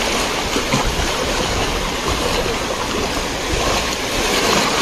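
Sea surf washing on the shore: a steady, unbroken rushing of water.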